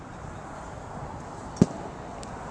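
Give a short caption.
A golf iron striking a ball off a driving-range mat.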